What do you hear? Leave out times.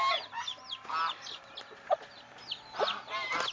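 Índio Gigante hens squawking and clucking aggressively as they fight over their chicks.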